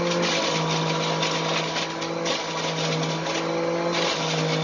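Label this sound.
juicer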